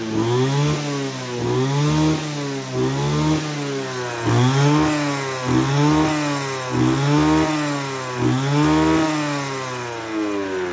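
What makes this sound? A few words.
brush cutter engine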